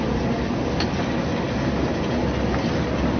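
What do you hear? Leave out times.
Metal ladle stirring vegetables and water in a large aluminium pot, with a few sharp clinks of metal on metal, over a steady low rumble.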